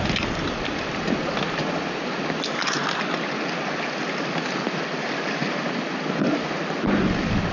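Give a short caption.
Green plastic gold pan being dipped, swirled and washed in a shallow creek pool.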